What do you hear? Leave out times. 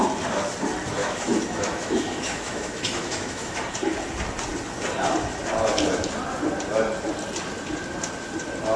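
Hoofbeats of a horse cantering on the dirt footing of an indoor riding arena, a run of soft irregular thuds, with faint indistinct voices now and then.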